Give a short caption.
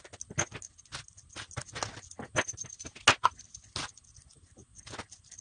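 Small steel hardware (bolts, nuts, washers and bolt-mounted bearings) clinking and jingling as it is handled in the hand and set down on a plywood workbench.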